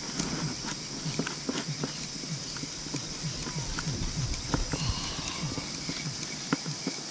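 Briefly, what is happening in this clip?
Spinning reel being cranked to retrieve a cast lure.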